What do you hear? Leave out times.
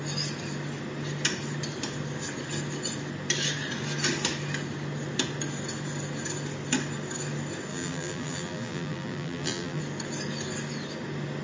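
A spoon stirring cream in a stainless steel saucepan, clinking now and then against the pan's sides, over a steady low hum.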